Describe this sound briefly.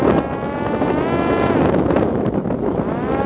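Parrot Disco fixed-wing drone's electric pusher motor and propeller whining in flight, with wind noise on the microphone.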